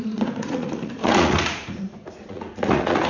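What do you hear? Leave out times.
Empty plastic water bottle crinkling, crackling and knocking on a tiled floor as a puppy bites and pushes it around. It makes a dense, uneven run of sharp clicks and rattles.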